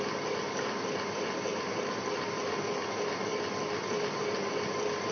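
Electric fan running steadily: an even rush of air with a faint steady hum.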